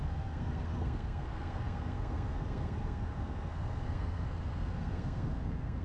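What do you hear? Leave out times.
A car driving on the road: a steady low rumble of engine and tyre noise.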